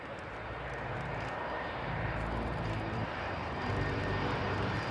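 Engines of a large jet airliner flying low on approach, a steady roar that grows gradually louder.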